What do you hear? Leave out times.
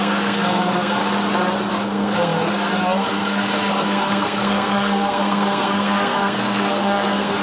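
Hydro excavator working: a steady machine drone with a strong low hum from the vacuum system and truck, over a continuous hiss as the high-pressure water lance cuts the soil and the vacuum tube sucks up the loosened slurry.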